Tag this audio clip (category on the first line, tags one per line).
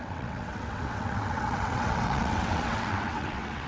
Soundscapes > Urban
Car
Drive-by
field-recording